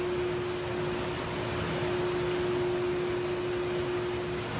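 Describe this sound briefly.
Martin 1636 corrugated box-making machine running at production speed: a loud, steady mechanical hum with a constant mid-pitched tone on top, as board sheets feed through.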